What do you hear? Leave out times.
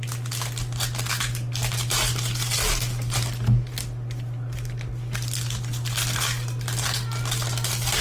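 Clear plastic wrapping and foil trading-card packs of a Panini Certified basketball box crinkling and tearing under the hands in quick irregular crackles, over a steady low hum.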